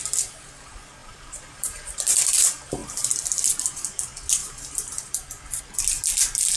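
Foil hockey card pack crinkling as it is torn open by hand, with the sharpest rip about two seconds in, then a run of crinkling and rustling as the cards are pulled out and handled.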